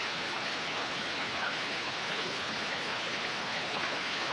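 Steady hubbub of a boxing arena crowd, with a few faint voices standing out now and then.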